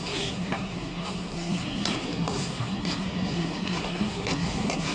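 Tint brush stirring and scraping hair bleach paste in a plastic mixing bowl, mixing bleach powder with developer: soft scraping with scattered light clicks and taps against the bowl. A faint low hum runs underneath.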